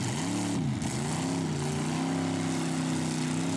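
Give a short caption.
Demolition derby car engines running hard, revving up and dropping back again and again.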